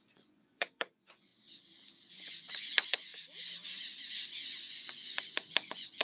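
Brick hammer tapping fired clay bricks down into wet mortar: sharp knocks, two about half a second in, then more scattered through the rest. From about two seconds in, a steady high chatter of birds runs underneath.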